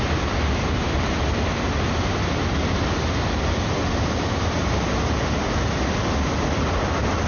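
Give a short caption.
Waterfall and raging river: a loud, steady rush of fast-flowing white water.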